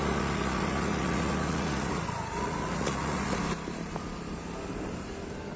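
Motor scooter's small engine running as it pulls away. Its tone shifts about two seconds in, then it fades into rushing road and wind noise.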